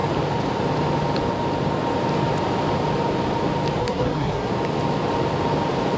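Steady hum and hiss of a running fan or ventilation unit, with a thin steady whine, broken by a few faint light clicks from handling a small plastic camera and its rubber gasket.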